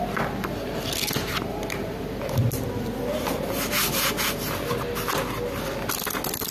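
Paper sheets of a small diary handled and thumbed, with scattered rustles and taps. About two-thirds of the way through comes a quick run of sharp page flicks, the loudest part.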